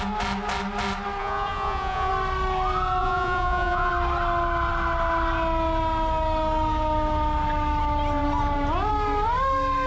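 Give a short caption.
Several emergency-vehicle sirens sounding at once: overlapping slow wails rise and fall.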